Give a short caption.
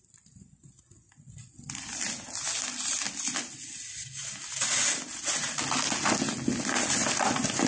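Dry, dusty moulded dirt being crushed and crumbled by hand: gritty crunching and crackling in bursts, with short pauses between them.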